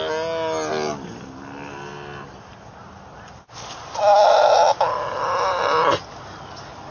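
Tiger vocalising as it yawns: a drawn-out pitched call lasting about a second and a half, with a fainter, shorter one after it, then a louder, rougher call of about two seconds starting halfway through.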